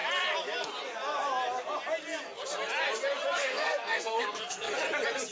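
Several people talking over one another close to the microphone: spectators' chatter beside the pitch.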